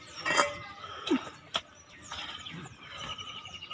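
Stainless steel plates and bowls clinking lightly as they are set down on the ground, a few separate clinks with a rapid high chirping trill in the background.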